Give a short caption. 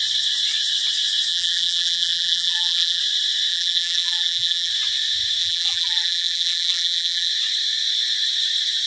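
Steady, high-pitched insect chorus, like cicadas, droning without a break.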